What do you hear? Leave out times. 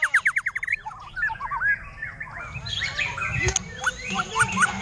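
White-rumped shama singing at close range.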